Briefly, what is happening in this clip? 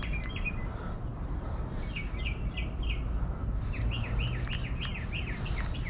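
Small birds chirping in quick runs of short repeated notes.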